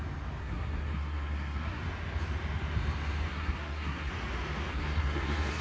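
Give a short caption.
Outdoor street ambience.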